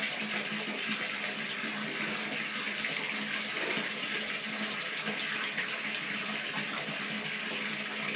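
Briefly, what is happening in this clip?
Water running steadily into a bathtub, an even rushing hiss with no breaks.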